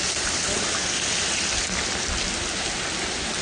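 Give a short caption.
A tall, thin waterfall whose water breaks into a veil of spray, falling onto rocks and a shallow pool. It makes a steady, rain-like hiss of drops, with the sharper ticks of single drops striking close by.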